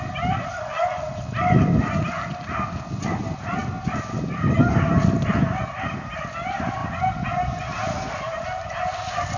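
A pack of rabbit-hunting dogs baying and barking steadily as they run a jumped rabbit. Their voices overlap without a break, over a low rumble that swells around one and a half and four and a half seconds in.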